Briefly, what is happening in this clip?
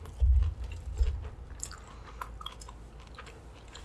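Close-miked chewing of a mouthful of Hot Cheeto-crusted food.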